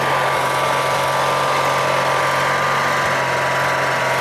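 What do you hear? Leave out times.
Lawn tractor engine running steadily at an even, unchanging pitch.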